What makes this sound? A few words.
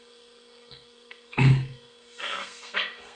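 breathing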